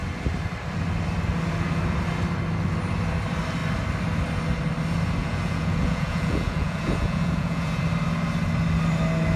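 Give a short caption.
Massey Ferguson 7720S tractor powering a trailed JF FCT1050 forage harvester chopping grass, with a classic Massey Ferguson tractor pulling the silage trailer alongside: a steady engine and machine drone that grows louder as the outfit comes closer.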